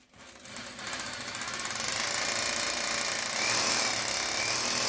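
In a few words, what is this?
power drill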